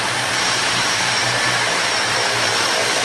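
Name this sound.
propeller plane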